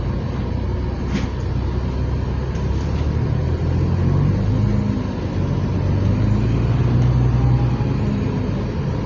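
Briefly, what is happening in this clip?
Inside a LiAZ 5292.67 city bus under way, its YaMZ-53624 compressed-natural-gas engine running with a steady low drone. Sharp bursts of air hiss come from the bus's pneumatic system.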